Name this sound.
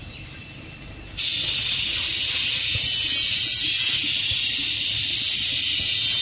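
hiss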